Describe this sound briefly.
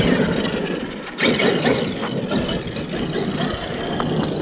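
Traxxas X-Maxx electric RC monster truck driving fast on dirt: its brushless motor whines, falling and rising in pitch with speed, over the noise of tires churning loose dirt.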